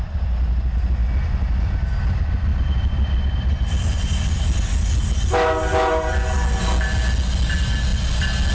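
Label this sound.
freight train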